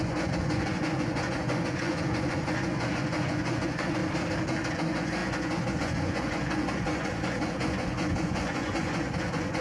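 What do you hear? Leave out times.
1913 Geiser Peerless Model R steam traction engine running, with a fast, even beat of exhaust and mechanical clatter over a steady tone.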